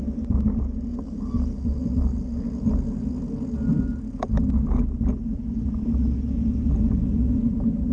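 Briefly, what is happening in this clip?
Steady wind rumble on the microphone and road noise while riding an electric bike along a paved street.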